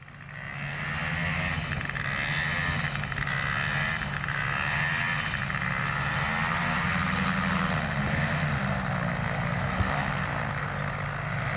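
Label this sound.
aircraft engine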